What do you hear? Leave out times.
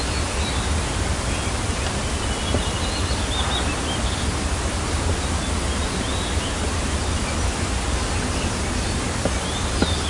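Outdoor mountain ambience: a steady low rumble and hiss, with faint, scattered bird chirps.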